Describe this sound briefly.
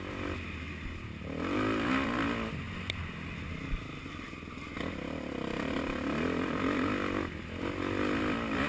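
Off-road dirt bike engine under hard riding, revving up and falling back over and over as the throttle is opened and closed.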